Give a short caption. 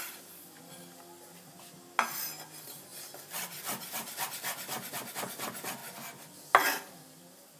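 Chef's knife cutting mushrooms and a block of Parmesan on a wooden chopping board. A run of soft, quick chopping taps is broken by about eight sharp knocks as the blade strikes the board.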